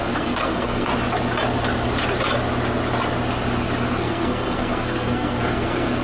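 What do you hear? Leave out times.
Steady bubbling and trickling of aquarium water under a constant hum from the fish room's pumps and air lines, with scattered short clicks and splashes as a fish net is worked through a glass tank.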